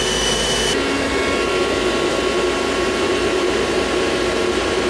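CNC mill running a spring pass of thread milling on titanium with flood coolant, a steady high spindle whine over coolant spray, which cuts off abruptly about a second in. A lower steady machine hum follows.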